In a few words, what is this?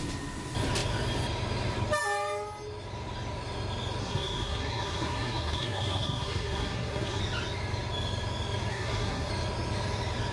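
train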